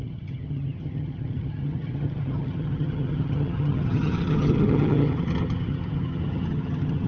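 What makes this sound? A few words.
car engine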